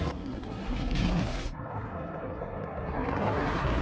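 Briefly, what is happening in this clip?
Rocket launch roar from a Delta II lifting off.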